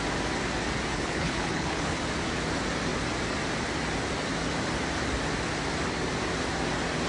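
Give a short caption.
Steady rushing indoor background noise, even and unchanging.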